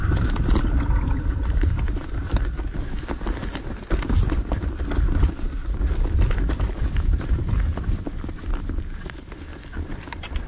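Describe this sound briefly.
Mountain bike riding down a rocky, leaf-covered trail: a steady low rumble of tyres over dirt and leaves, with frequent clattering clicks and knocks as the bike rattles over rocks and roots.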